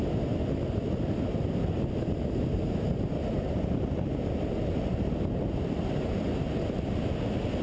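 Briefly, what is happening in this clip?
Porsche Cayman S at speed on an ice track, heard from a camera on the car's nose: a loud, steady rush of wind over the microphone with driving noise underneath, and no clear engine note.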